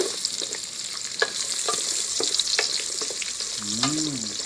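Sliced onions dropped into hot garlic oil in an aluminium pot, starting with a sudden loud sizzle and then frying with a steady hiss. Through it a wooden spatula stirs, scraping and tapping against the pot.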